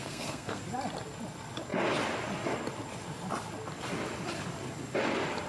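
Macaques giving two short harsh calls about three seconds apart, each starting suddenly and fading within a second, over a faint outdoor background.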